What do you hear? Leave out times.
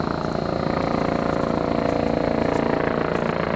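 Rega rescue helicopter on its landing approach: fast, steady rotor chop with engine noise, growing gradually louder as it comes in.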